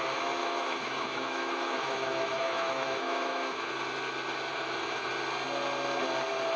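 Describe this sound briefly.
CNC milling machine's spindle running steadily as a V-shaped engraving bit cuts isolation traces into a copper-clad circuit board.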